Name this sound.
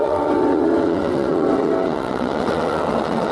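train horn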